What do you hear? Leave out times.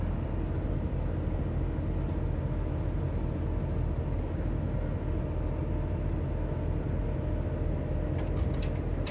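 Friendship water taxi's engine running with a steady low drone as the boat moves alongside the dock.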